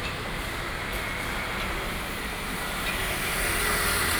Tianjin St., Zhongzheng Dist. - walking in the Street
soundwalk, Traffic Sound, from Chang'an E. Rd. to Nanjing E. Rd., Binaural recordings, Zoom H4n+ Soundman OKM II
Zhongshan District, Taipei City, Taiwan, 20 January 2014